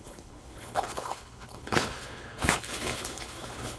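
Handling noises: a few short knocks and rustles as gear is moved about on the floor, the loudest about two seconds in, over a faint steady low hum.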